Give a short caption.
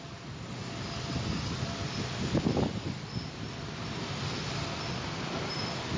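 Steady road traffic in a jam: car and bus engines running and tyre noise.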